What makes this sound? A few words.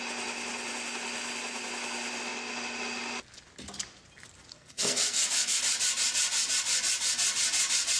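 sandpaper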